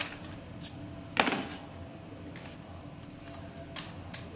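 Small metal screws and a screwdriver being handled on a workbench: a few light clicks and clinks, with one louder clatter about one and a half seconds in.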